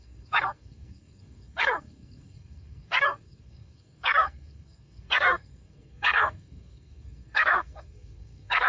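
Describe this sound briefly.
Grey francolin calling.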